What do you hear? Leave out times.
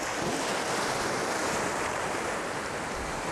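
Small ocean waves breaking and washing up the sand close by.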